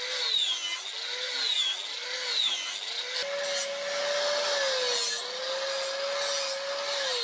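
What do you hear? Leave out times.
Electric angle grinder with an abrasive disc grinding a steel knife blade.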